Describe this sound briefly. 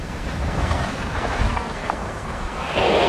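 Ocean surf breaking and washing up the sand, swelling and easing wave by wave.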